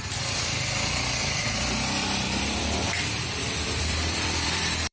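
Honda CBR150R motorcycle's single-cylinder engine pulling away and accelerating, growing louder and rising in pitch as it rides off. The sound cuts off suddenly near the end.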